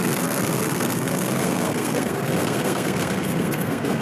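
Rocket engine noise from the South Korean Nuri (KSLV-II) rocket climbing away after liftoff: a steady rushing rumble with a fine crackle.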